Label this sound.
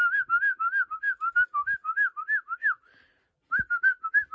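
whistling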